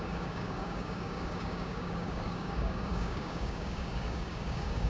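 Cabin noise inside a Boeing 717 taxiing on the ground: a steady hum from its rear-mounted Rolls-Royce BR715 engines over a low rumble that swells now and then.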